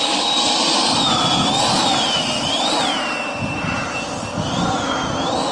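High-pitched whine of a 120 mm Taiwan Tornado 880 kV electric ducted fan in an RC F18 model jet taxiing on grass. The whine holds steady at first, then its pitch wavers up and down several times and dips lower for a while past the middle.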